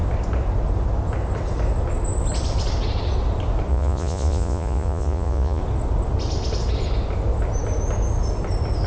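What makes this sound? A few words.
birds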